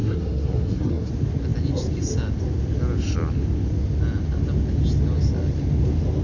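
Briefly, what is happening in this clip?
Running noise inside an ES2G Lastochka electric train in motion: a steady low rumble of wheels on rails.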